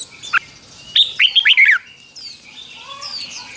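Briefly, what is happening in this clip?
Red-whiskered bulbul singing.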